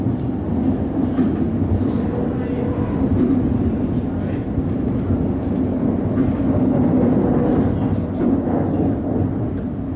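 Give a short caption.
Singapore MRT train running, heard from inside the carriage: a steady rumble with a faint whine that rises in and fades out several times.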